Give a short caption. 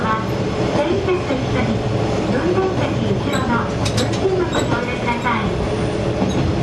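Diesel railcar running along the line, heard from the cab: a steady engine drone with rolling wheel noise and a few sharp clicks from the rails.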